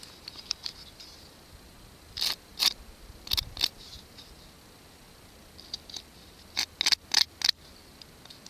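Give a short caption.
Folding knife blade scraping and shaving the edge of a thin weathered wooden board in short, sharp strokes, coming in three quick groups.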